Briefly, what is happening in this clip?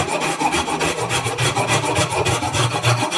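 Shinto saw rasp filing a curved hardwood mallet handle in quick rhythmic strokes, with a few short pauses.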